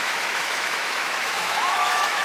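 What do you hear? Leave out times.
Large concert-hall audience applauding steadily.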